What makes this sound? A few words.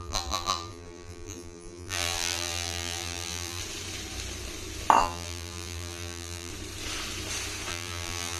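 frying egg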